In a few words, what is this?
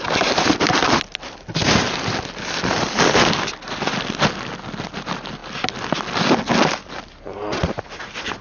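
handling noise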